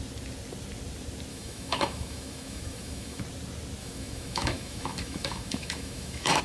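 Hard plastic toy stacking rings clacking as a dog picks them up in her mouth and drops them onto a plastic ring-stacking cone: a soft clack about one and a half seconds in, a run of small clicks around four and a half seconds in, and the loudest clack near the end.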